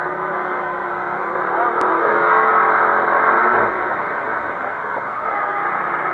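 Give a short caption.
City traffic noise around a Suzuki Address 110 scooter moving slowly between cars.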